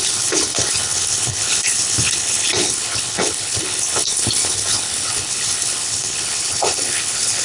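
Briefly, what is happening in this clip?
Sliced shallots and garlic sizzling softly in oil in a pan, with a steady high hiss. A plastic spatula stirs them, scraping and clicking against the pan now and then at irregular moments.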